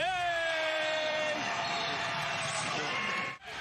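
A basketball play-by-play commentator's long, drawn-out shout of a player's name on a dunk, held for about three seconds and sliding slightly down in pitch. The audio cuts off suddenly about three and a half seconds in.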